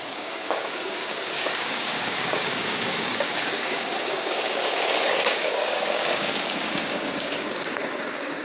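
Lego 10219 Maersk train running along plastic track, its Power Functions train motor and wheels making a steady whir that swells towards the middle and eases off again. A few sharp clicks come through, the loudest about halfway.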